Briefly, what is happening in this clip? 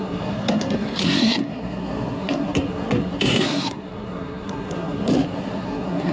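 A three-phase packaged AC unit running with its compressor on, a steady machine hum. The compressor is running backwards because its power is out of phase, so it is not pumping. Four short rushing noises rise over the hum.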